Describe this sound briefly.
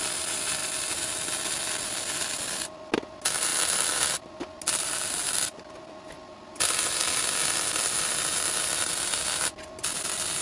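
Electric arc welding on air boxes.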